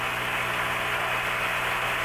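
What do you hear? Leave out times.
Steady hiss of radio static with a low mains hum on the open air-to-ground radio channel.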